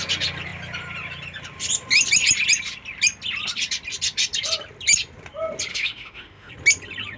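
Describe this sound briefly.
A group of caged lovebirds chirping and squawking.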